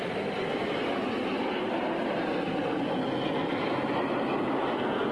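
BAE Hawk jet trainers flying past in a display, their Adour turbofan engines making a steady rushing jet noise.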